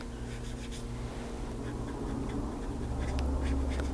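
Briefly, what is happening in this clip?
Small handheld ink blending tool rubbing and dabbing colour onto coloring-book paper: a faint scratchy rubbing with many small ticks, over a low steady hum.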